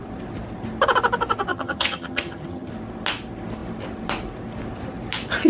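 Magnetic snap closures on a baby romper clicking shut: a quick run of small clicks about half a second in, then single sharp clicks every second or so.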